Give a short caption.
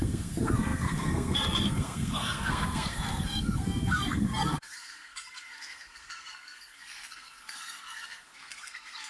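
A large flock of greater white-fronted geese calling, many honking calls overlapping.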